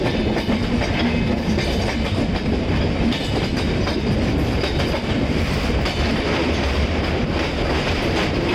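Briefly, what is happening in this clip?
Passenger express train running along the track: a loud, steady rumble of wheels on rails with clickety-clack.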